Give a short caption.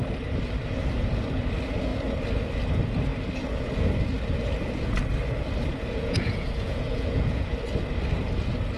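Steady wind buffeting on the microphone and tyre rumble from a bicycle rolling along an asphalt street.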